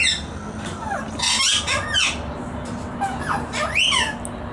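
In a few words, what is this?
magpie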